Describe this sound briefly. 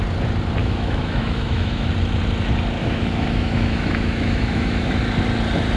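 Steady city road traffic with wind on the microphone.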